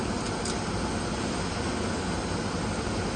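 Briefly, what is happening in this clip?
Warehouse conveyor machinery running with a steady mechanical din, with scattered knocks of packages.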